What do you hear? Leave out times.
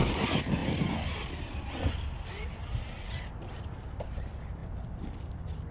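Arrma Kraton 6S RC truck running over dirt and gravel: a steady rush of tyre and wind noise.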